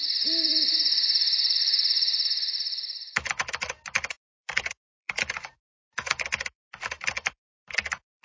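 A steady high-pitched chirring with an owl hooting twice, then typing on a computer keyboard in about eight short bursts.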